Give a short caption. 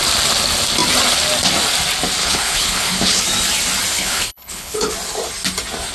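Onion and tomato masala sizzling as it fries in a kadai over a wood fire, stirred with a metal ladle that scrapes and clicks against the pan now and then.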